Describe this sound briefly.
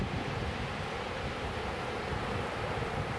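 Ocean surf washing onto a beach, steady, with wind buffeting the microphone.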